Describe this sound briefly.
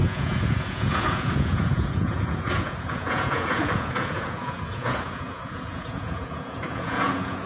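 Heavy diesel engines of dump trucks and an excavator running.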